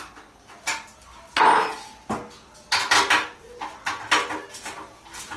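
Metal clinks and scrapes as nuts and bolts are fitted to the metal leg of an industrial sewing machine stand, with a sharp knock about one and a half seconds in.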